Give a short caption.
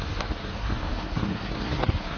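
Steady rushing noise of water, from rain and flooding water.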